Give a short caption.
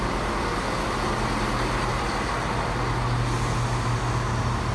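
An East Midlands Railway Class 170 Turbostar diesel multiple unit runs into the platform and stands with its diesel engines running.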